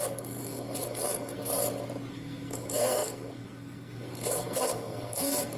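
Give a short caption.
Small hobby servo's gear motor whirring in many short bursts as it swings its horn back and forth under joystick control. The bursts come in quick succession.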